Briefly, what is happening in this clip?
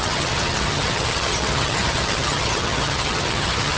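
Steady rushing roar of a large waterfall, with a few brief high bird chirps now and then.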